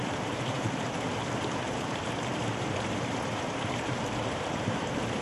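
Shallow stream rushing steadily over rock ledges and small cascades: an even splashing rush of water with no breaks.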